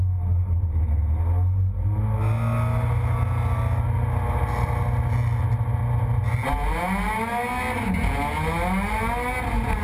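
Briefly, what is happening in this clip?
Onboard sound of a rallycross car's engine.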